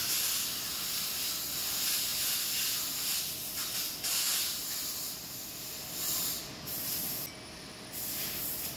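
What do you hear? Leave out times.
Machine tool running with a steady hum and a faint steady tone.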